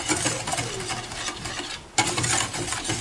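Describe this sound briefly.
Metal wire whisk stirring a dry powder mix of baking soda, citric acid and cornstarch in a bowl: a continuous gritty scraping and rustling.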